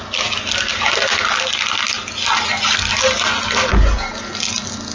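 Small plastic packets crinkling and rustling as they are handled, in quick crackles. One sharp thump about four seconds in.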